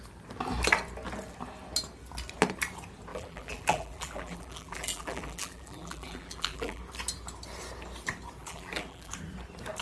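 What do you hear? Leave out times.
Eating by hand from plates: irregular clicks and clinks of fingers and food against the plates as rice and curry are mixed and scooped, with chewing.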